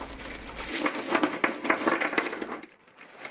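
Small laser-cut steel tabs clinking and sliding against each other as they are tipped out of a plastic bag onto a chipboard bench, with the bag rustling. There is a short lull about three seconds in, then more clinking as the tabs are spread out by hand.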